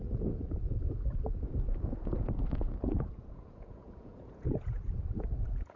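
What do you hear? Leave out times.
Muffled rushing and sloshing of river water around a camera held underwater, with several knocks against the camera housing.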